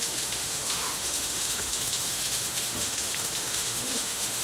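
Heavy rain pouring down onto pavement: a loud steady hiss thick with the sharp hits of individual drops.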